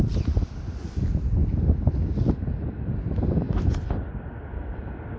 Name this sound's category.
Soundscapes > Urban